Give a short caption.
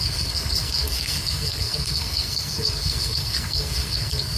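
Insects trilling steadily, a high, rapidly pulsing buzz, over a low rumble of background noise.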